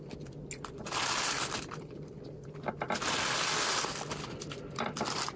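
Plastic packet of ladyfinger biscuits crinkling in three bursts as biscuits are pulled out, with a few light taps in between.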